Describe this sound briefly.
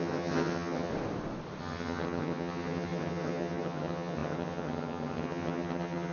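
Ocean surf breaking and washing up a sandy beach: a continuous rush of white water that swells and eases as each wave comes in.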